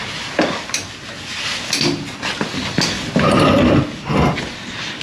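Scattered light clicks and knocks of handling, with a longer scraping rustle about three seconds in.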